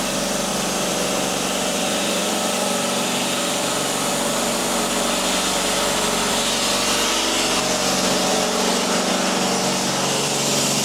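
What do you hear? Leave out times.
Air compressor running steadily, with a wavering motor hum and a high hiss of air that grows louder for stretches and eases again.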